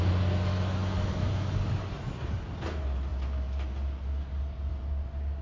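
Heavy truck engine running, a steady low rumble that drops in pitch about two seconds in.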